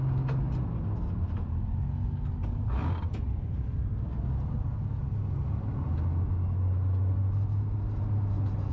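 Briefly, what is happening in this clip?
Vintage off-road wrecker truck's engine running at low speed, its note shifting a few times as it creeps over the sand, with a few light knocks.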